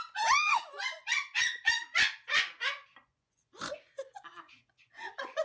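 Pet parrots imitating human laughter. An arching squawk opens it, then a rapid run of shrill "ha-ha" bursts, about three to four a second. After a short pause come a few more scattered laughs.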